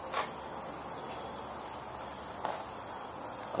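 Insects trilling, a steady high-pitched drone that does not break, with a couple of faint soft taps.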